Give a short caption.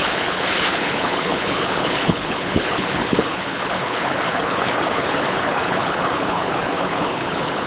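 Steady hiss of car tyres rolling on wet pavement, heard from inside the moving car, with a few light clicks.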